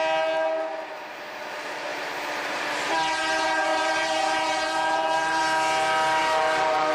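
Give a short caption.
Horn of an SD45-2 diesel locomotive sounding two long blasts.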